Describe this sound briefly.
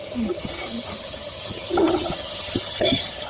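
Potato flatbread sizzling steadily in hot oil in a cast-iron pot, with a metal spoon scraping under it and knocking against the pot as it is turned.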